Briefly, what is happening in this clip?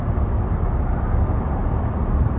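Steady low rumble of the 1995 International 4800's six-cylinder diesel engine running at an even speed.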